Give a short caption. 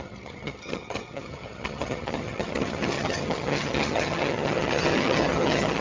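Baldwin 0-6-0 switcher #3's steam whistle, sounding several notes at once, blows the grade-crossing signal: long, long, short, long.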